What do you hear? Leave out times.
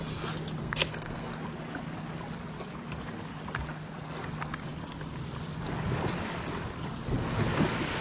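Bow-mounted electric trolling motor humming steadily.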